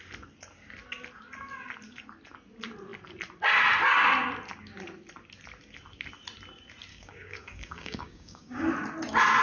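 A Lhasa Apso puppy eating from a plastic bowl, making faint small clicking and smacking sounds. A dog barks loudly twice, once about three seconds in and once near the end.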